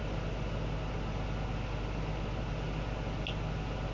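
Steady low electrical hum, with one short sharp click about three and a half seconds in.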